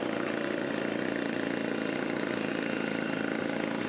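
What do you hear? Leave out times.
An engine running steadily at constant speed, a continuous droning hum.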